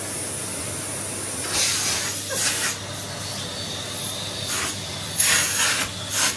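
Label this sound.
vacuum cleaner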